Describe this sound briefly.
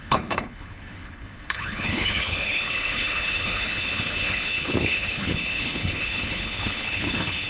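Electric hand mixer beating eggs into cheesecake batter.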